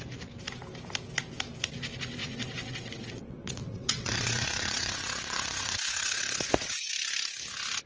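A stiff brush scrubbing a soapy compact case, scratchy strokes with many sharp clicks. A few louder clicks follow as a nozzle is fitted to a handheld water flosser. Then comes a loud, steady hiss of water spraying.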